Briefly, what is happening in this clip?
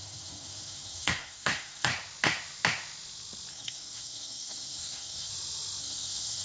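Sharp knocks of a wooden wedge being hammered into a branch section to split it along the grain.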